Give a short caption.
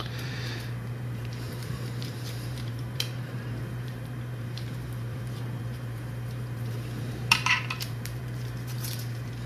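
A few sharp clicks and clinks of small aluminum steam-port adapters and Allen-head bolts being handled and fitted to an LS V8's cylinder heads, spread out over a steady low hum.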